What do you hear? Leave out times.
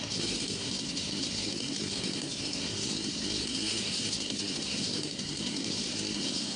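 Gasoline chainsaw running steadily at high revs on a large tree stump.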